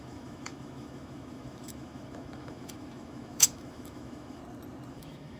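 Pencil-type tire pressure gauge being pressed onto a trailer tire's valve stem to check the pressure, with one short sharp hiss or click of air about three and a half seconds in and a few faint clicks of handling. A faint steady low hum lies underneath.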